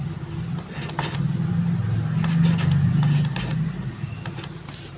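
A low hum that swells for a few seconds and fades, with a few faint taps of a stylus on a tablet screen.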